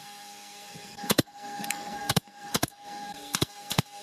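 Sharp cracks of carpentry work on a hardwood cabinet frame, each a quick double, about six of them starting a little over half a second in, over a steady hum of a few fixed tones.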